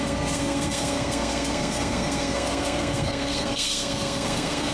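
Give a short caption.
EMD GF6C electric locomotive running, heard from its cab: a steady hum with several even tones over rumbling wheel-and-rail noise and light ticking.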